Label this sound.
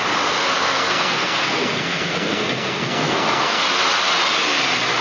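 car traffic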